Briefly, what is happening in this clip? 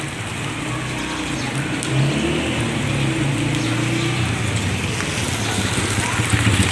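Rain falling steadily on a wet street, with scattered ticks of drops striking nearby surfaces.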